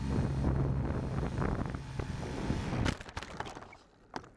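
Electric motor and propeller of an ST Models Discovery Trainer RC plane in low flight, a steady buzzing hum with wind rushing over the microphone. About three seconds in it cuts off abruptly in a burst of knocks and scrapes as the plane crashes into the grass, with one last knock about a second later.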